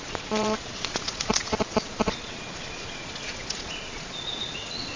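Wild boar (Sus scrofa) with piglets foraging: one short pitched grunt about half a second in, then a run of quick clicks and snaps from rooting and moving in the mud. Faint high whistling calls come in over the steady hiss in the second half.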